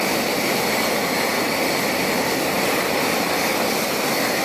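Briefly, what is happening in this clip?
Propane torch with a bell-shaped burner head running at full flame: a loud, steady rush of burning gas with a faint high whine over it.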